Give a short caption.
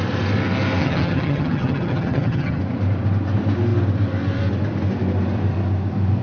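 Four-cylinder dirt-track race cars running around the oval together, their engines making a steady low drone.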